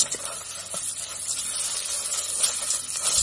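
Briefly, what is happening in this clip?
Arborio rice and garlic toasting in hot olive oil in a stainless steel pot: a steady sizzle, with soft scrapes and taps as a spatula stirs the rice.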